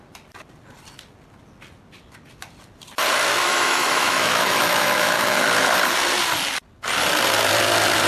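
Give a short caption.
Electric jigsaw cutting through wooden pallet slats: a steady buzzing saw with a high whine, stopping briefly and restarting a few times.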